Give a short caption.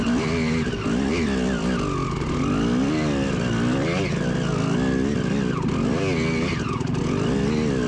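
Yamaha WR450F dirt bike's single-cylinder four-stroke engine revving up and down over and over as the throttle is opened and closed.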